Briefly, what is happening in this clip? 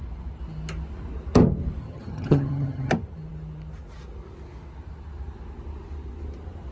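Rear door of a GMC Sierra 3500HD crew-cab pickup being unlatched and swung open.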